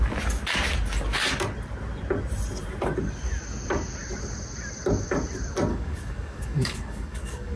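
Plastic hood trim piece being pressed on by hand, its compression tabs snapping into the hood: irregular light clicks and taps, the loudest in the first two seconds.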